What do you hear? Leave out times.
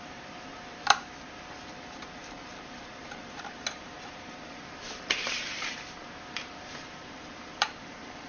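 Screwdriver and sheet-metal DVR case clicking and tapping as the unit is handled and its back-panel screws are worked.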